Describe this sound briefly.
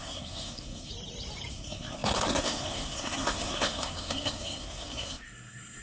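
A freshly landed snakehead (murrel) thrashing in grass and being grabbed by hand.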